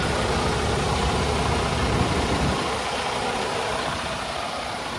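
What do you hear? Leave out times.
Freightliner Cascadia semi truck's diesel engine idling steadily, heard close up from the engine bay and chassis.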